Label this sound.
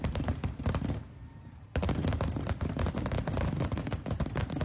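fireworks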